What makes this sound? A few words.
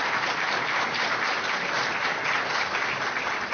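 applause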